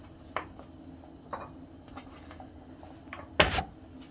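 A knife cutting artichoke on a wooden cutting board, a few soft clicks, then one louder knock of the clay tagine lid being handled about three and a half seconds in.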